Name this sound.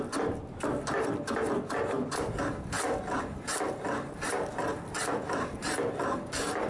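hand plane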